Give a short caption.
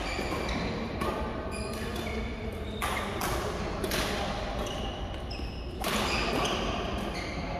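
Badminton rackets striking the shuttlecock in a rally.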